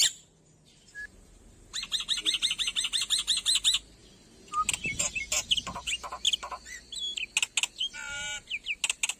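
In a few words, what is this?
myna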